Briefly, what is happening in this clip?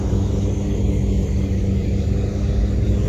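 Dasmesh combine harvester running steadily under load while harvesting paddy: a loud, even engine-and-machinery hum.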